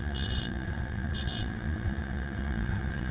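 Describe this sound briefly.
Motorcycle engine running steadily at highway speed, with heavy wind rush on the camera microphone.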